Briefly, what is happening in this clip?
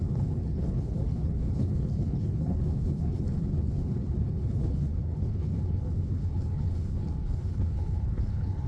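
Boeing 787-10 airliner landing, heard from the cabin.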